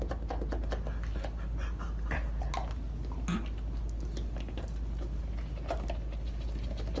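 A dog smacking its lips and working its mouth over a taste of food: a quick, irregular run of small wet mouth clicks, over a steady low hum.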